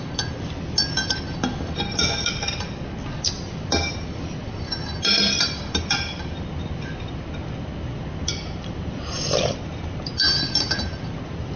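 Metal spoon clinking against a ceramic mug as coffee is stirred: a scattered run of light clinks, with sharper ones about five and ten seconds in.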